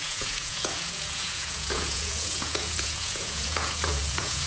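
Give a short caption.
Chopped onions and tomatoes sizzling in hot oil in a wok, with a wooden spatula stirring and scraping against the pan in irregular knocks.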